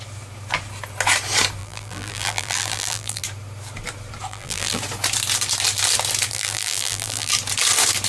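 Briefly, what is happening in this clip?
A cardboard trading card box handled with a scatter of knocks and taps.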